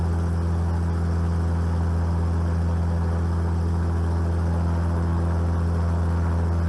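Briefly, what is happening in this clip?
Piston engine of a Velocity canard pusher aircraft running at taxi power, heard from inside the cockpit.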